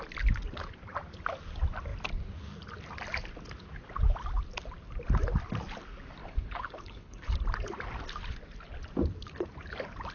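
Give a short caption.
Kayak paddling.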